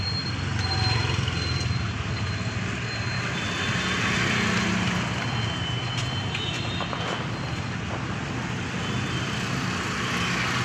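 Urban road traffic: motor scooters and motorcycles passing close by over a steady hum of engines and tyres, swelling louder as vehicles go past.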